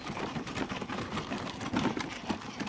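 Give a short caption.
Plastic wheels of a child's ride-on toy motorcycle rolling over a dirt path, with an uneven crunching and scattered clicks and knocks.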